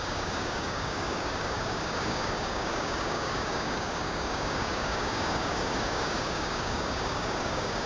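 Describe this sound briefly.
Steady rush of wind over the onboard camera's microphone on a Phantom FX61 flying wing in flight.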